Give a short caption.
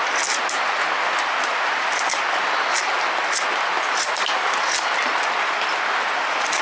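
Knife carving a feather stick from a sycamore stick.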